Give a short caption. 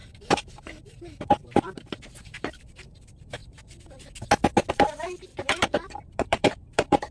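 Mallet striking a wood chisel as it cuts hollows into a driftwood slab.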